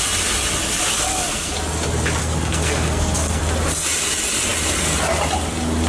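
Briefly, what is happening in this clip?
Octopus and marinated meat sizzling on a charcoal grill.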